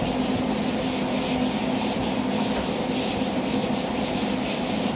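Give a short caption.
Felt whiteboard eraser wiping dry-erase marker off a whiteboard: a fast run of short back-and-forth rubbing strokes, each a faint hiss.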